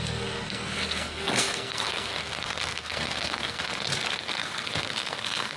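Rain falling steadily, with many individual drops heard as sharp ticks and one louder knock a little under one and a half seconds in.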